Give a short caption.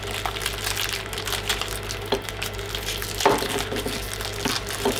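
Small objects being handled and set down on a hard tabletop.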